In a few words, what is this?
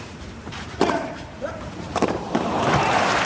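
tennis rally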